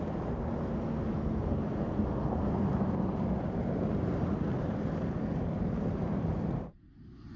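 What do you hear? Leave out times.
Audi SQ7's V8 diesel running steadily on a dirt road, a low steady drone under a rushing hiss of tyre and wind noise.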